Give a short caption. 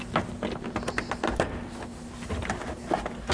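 Plastic retaining clips of a vehicle's interior quarter trim panel snapping free as the panel is pried and pulled loose: a run of sharp clicks and knocks.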